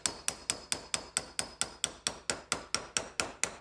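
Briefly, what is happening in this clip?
Hammer driving a steel pin punch against the hinge pin of a 1971 Chevy C10 door hinge held in a vise, to drive the pin out.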